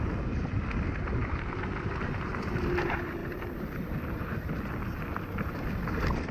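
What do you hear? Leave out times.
Mountain bike riding down a dirt trail: wind rumbling on the camera's microphone and tyres rolling over dirt and stones, with frequent knocks and rattles from the bike over bumps.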